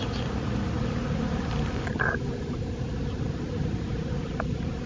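Many bees buzzing among the blossoms of a flowering shrub: a steady low hum.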